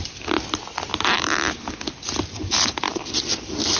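Irregular crunching and rustling of dry leaves and twigs on sandy ground, close by, coming in several short clusters with sharp crackles.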